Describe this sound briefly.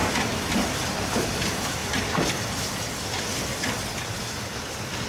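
French 140 C 231 steam locomotive, a 2-8-0, running slowly on the track: a steady hiss of steam with scattered clanks and knocks from the wheels and running gear, fading as it moves away.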